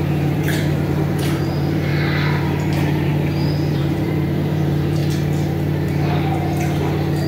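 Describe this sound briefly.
A steady low hum runs under faint scattered taps and small clinks of people eating at a table, with a few brief faint high chirps.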